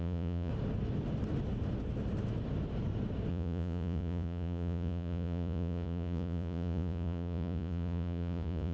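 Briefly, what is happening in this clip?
Steady rumble and rush of an E5 series Shinkansen running at high speed, heard inside the passenger cabin: a deep, even drone with a fainter hiss above it and no changes.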